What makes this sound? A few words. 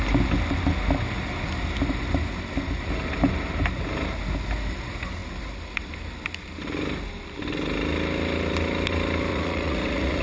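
kart engine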